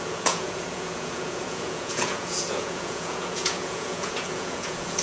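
Steady room hum with papers rustling and a few small clicks and knocks at a desk as papers are gathered up; a sharp click about two-thirds of half a second in is the loudest.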